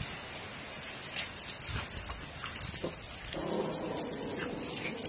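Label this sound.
dog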